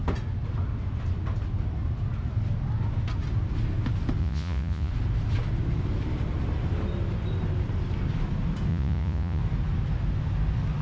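Steady low rumble of street noise with a few light clicks scattered through it.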